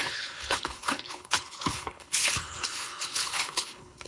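Crinkling and rustling of a vacuum-packed Pop-Tart wrapper being handled and pulled open, with scattered small clicks.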